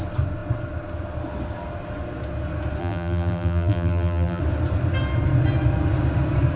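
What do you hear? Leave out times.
Duewag M6D articulated tram running: a steady rumble of wheels and traction equipment that swells and eases.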